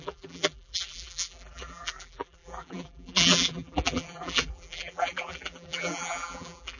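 Keys jangling and clicking at a car's ignition, amid a run of short handling knocks and rattles, with a louder rustling burst about three seconds in.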